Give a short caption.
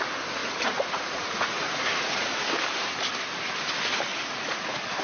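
Small waterfalls, three thin streams pouring off an earth bank and splashing into a pool: a steady rush of falling water that grows louder as it is approached.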